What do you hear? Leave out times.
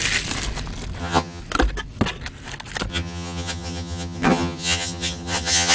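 A trading-card pack's plastic wrapper being torn open and crinkled by hand.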